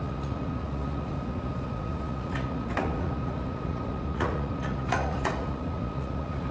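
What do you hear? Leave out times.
A steady mechanical hum with a constant high tone runs throughout. Over it come about a dozen sharp, irregular clicks of table tennis balls striking hard surfaces.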